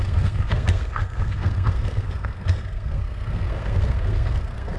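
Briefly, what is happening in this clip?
Riding noise of a bikepacking bicycle being pedalled slowly uphill: a steady low rumble with frequent rattling clicks from the bike.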